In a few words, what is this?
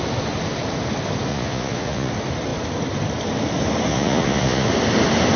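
ocean surf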